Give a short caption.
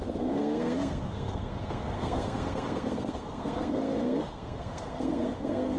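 Dirt bike engine revving hard while being ridden along a twisting trail: the note rises in repeated bursts under throttle and drops away each time the throttle is closed.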